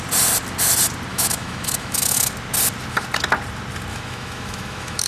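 Aerosol brake parts cleaner hissing from the can in several short spray bursts in the first half, then one more near the end, washing grime out of a wiring connector.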